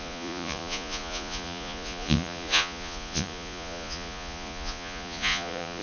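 Light clicks and ticks of a precision screwdriver working the small screws on an opened Samsung Galaxy S10+'s frame, with two dull knocks a little under two and a half and three and a half seconds in.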